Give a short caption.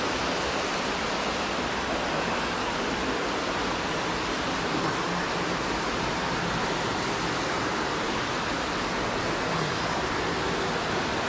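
Steady rush of running water.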